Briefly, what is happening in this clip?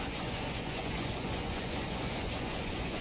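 Combine harvester running steadily at close range while its unloading auger pours threshed wheat into a trailer: a loud, even machine noise with the rush of falling grain, unbroken throughout.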